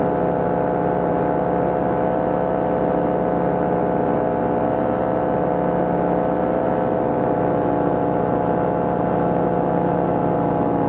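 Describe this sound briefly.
Paramotor engine and propeller of a powered paraglider running steadily in flight.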